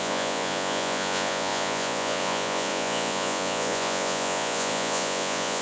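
Ocean surf breaking and washing up a sandy beach, a steady rushing noise that never lets up.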